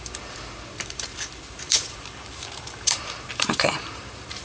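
Light clicks and paper rustling from hands working a stack of paper strips held on a metal split pin (paper fastener), with one sharper click about two seconds in.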